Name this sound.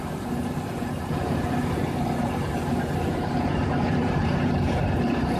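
pipe threader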